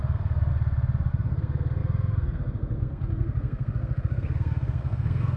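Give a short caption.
Yamaha sport motorcycle's engine running steadily at low revs as it is ridden slowly over a rough, muddy dirt track.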